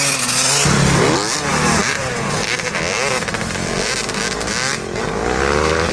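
Several dirt-bike engines revving and accelerating in snow. Their pitches overlap and keep rising and falling.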